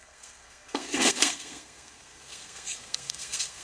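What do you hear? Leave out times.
Metal slotted spoon clinking and scraping against an enamel bowl as diced zucchini is stirred.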